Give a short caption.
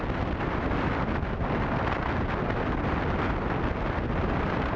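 Loud, steady wind rush buffeting the microphone of a camera mounted on a moving Yamaha Tricity scooter at riding speed, with road noise from the ride blended in.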